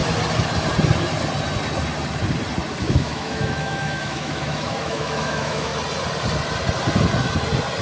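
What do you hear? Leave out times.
Kubota tractor's diesel engine running steadily under load while pulling a rotary tiller through flooded paddy mud.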